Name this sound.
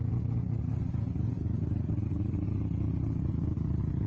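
car engine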